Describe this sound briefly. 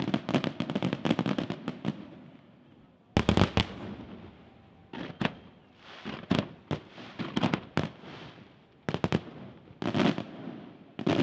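Professional fireworks display.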